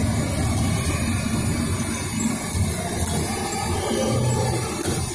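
Small electric motor and gearing of a metal construction-kit model locomotive whirring steadily as it drives the wheels, with a few clicks.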